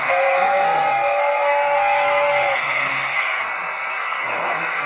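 A model steam locomotive's sound-system chime whistle: a two-note chord held for about two and a half seconds. It sounds over a steady hiss.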